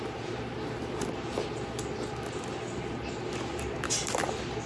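Handling noises as a bag organizer is pushed into a leather handbag: soft rustling and small clicks, with a brief scraping rasp about four seconds in, over a steady background hum.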